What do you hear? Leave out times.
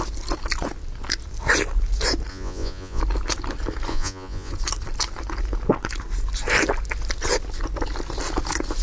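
Close-miked chewing and biting of braised pork head meat in spicy sauce: wet smacking with many sharp crunchy clicks, over a steady low hum.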